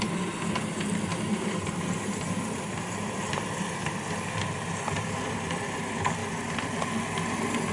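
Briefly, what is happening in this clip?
Bachmann Class 25 OO gauge model diesel locomotive running along the track, its small electric motor humming steadily with faint ticking from the wheels on the rails.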